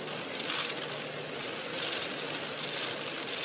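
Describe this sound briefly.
Steady hubbub of a crowd, many voices chattering together without any single voice standing out.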